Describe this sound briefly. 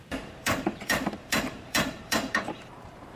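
Metal work on a vehicle's rear drum brake and axle: light tool clicks and clanks.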